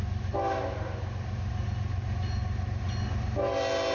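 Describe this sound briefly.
CSX freight locomotives passing close by with their diesel engines running hard.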